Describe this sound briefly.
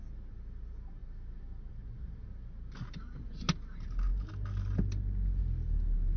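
Engine and road noise of a car driving slowly, heard from inside the cabin.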